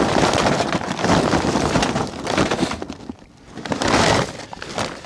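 Charcoal briquettes pouring out of a ripped paper bag and clattering into a metal pan for about three seconds. A single sharp crunch about four seconds in.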